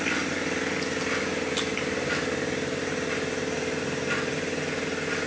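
A steady low hum with a buzzy edge that holds unchanged throughout, with a couple of faint ticks.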